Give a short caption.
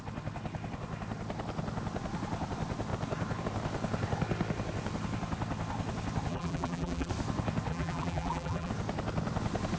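Mi-8 helicopters running with rotors turning on the ground.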